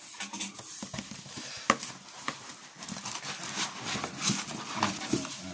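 Inflatable plastic air-column packaging being gripped and pulled out of a cardboard box: irregular crinkling, rustling and rubbing against the cardboard, with a sharp click about one and a half seconds in.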